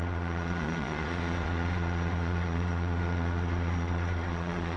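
Airliner cabin noise on final approach: a steady low drone of engines and rushing air, with a faint steady whistle that fades out near the end.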